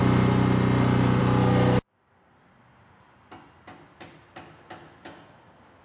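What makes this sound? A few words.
engine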